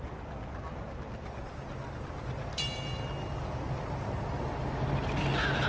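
City street traffic ambience: a steady low engine rumble from vehicles, with a short high ring about three seconds in and more clatter building near the end.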